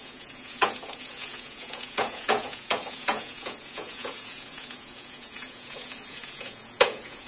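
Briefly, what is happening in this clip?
Chopped onions and cashews sizzling in butter in a nonstick frying pan, stirred with a slotted steel spoon that scrapes and taps the pan at irregular moments.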